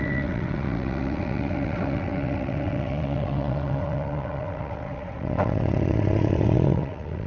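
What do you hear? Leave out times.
Diesel farm tractor engines running steadily.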